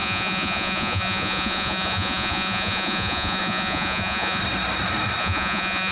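A jet turbine running steadily: a constant high whine over a broad rushing noise.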